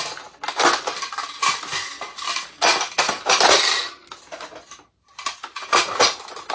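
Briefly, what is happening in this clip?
Plastic toy blasters being reloaded and primed by hand: clusters of sharp plastic clicks and clacks as magazines are snapped in and priming handles are worked, with short pauses between.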